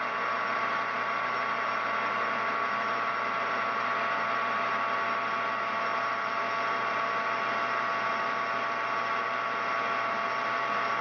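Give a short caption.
Metal lathe running steadily, its gear train giving a steady multi-toned whine, while a carbide turning tool takes a light cut down the diameter of a small metal piston blank.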